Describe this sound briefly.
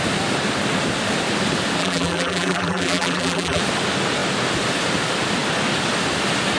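Water pouring over a low river weir and churning in the foaming white water below it, a steady, unbroken rush.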